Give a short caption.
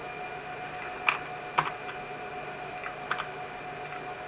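A few sharp computer mouse clicks.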